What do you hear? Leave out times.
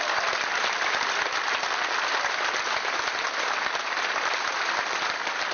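A large crowd applauding, a dense, steady patter of many hands clapping.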